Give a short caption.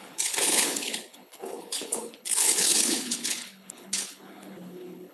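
Blue shipping tape being peeled off a new refrigerator's door and plastic interior: irregular rasping, crackling pulls mixed with short clicks.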